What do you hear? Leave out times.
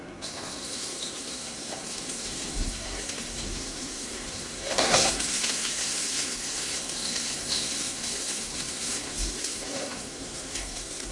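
Julienned vegetables sizzling in hot olive oil in a wok over a gas burner.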